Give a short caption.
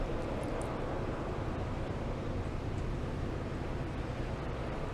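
Steady low rumble of a small cargo ship's engine as the ship comes slowly in through the harbour entrance, mixed with wind on the microphone.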